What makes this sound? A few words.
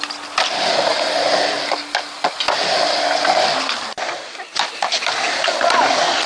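skateboard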